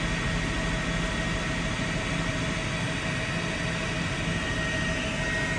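Steady aircraft engine noise, as from a helicopter carrying the aerial camera: an even roar with a constant high whine and a fast low pulsing.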